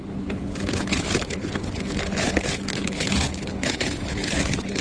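Large plastic bag of frozen crinkle-cut fries crinkling and crackling as it is handled and pulled out of its cardboard box, starting about half a second in, over a steady low hum.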